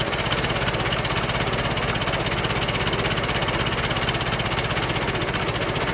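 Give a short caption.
Antique car engine running at a steady idle.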